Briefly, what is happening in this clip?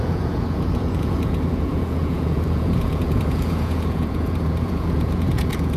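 Engine and road noise heard from inside a vehicle's cabin while driving at town speed: a steady low drone with tyre rumble.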